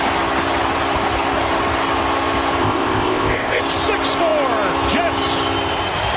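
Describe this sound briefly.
Arena goal horn sounding a steady multi-tone chord over a cheering, clapping crowd.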